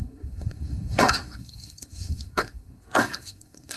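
Firewood sticks being chopped with a blade: three sharp wooden knocks, the first about a second in.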